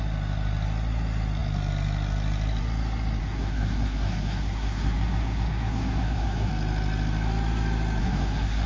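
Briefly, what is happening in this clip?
Diesel farm tractor running steadily while it pulls a disc harrow through dry soil, getting louder as it comes closer.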